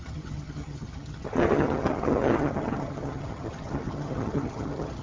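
Thunder rumbling over steady rain, swelling about one and a half seconds in and slowly dying away.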